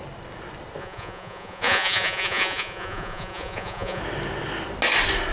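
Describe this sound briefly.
Metal tongs and a metal tray clanking as chicken thighs are placed into a slow cooker.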